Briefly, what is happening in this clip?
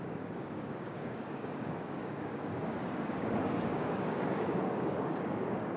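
Steady rushing wind blowing across the microphone, slowly swelling and easing, with a few faint ticks.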